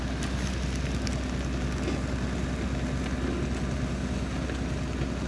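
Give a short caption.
An engine running steadily at an even pitch.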